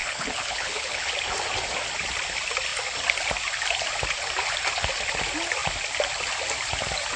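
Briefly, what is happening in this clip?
Stream water running steadily, a constant rushing and trickling.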